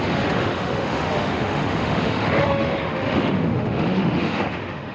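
Wind rushing hard over a phone microphone held out on a moving motorcycle at road speed, a loud steady roar of wind noise.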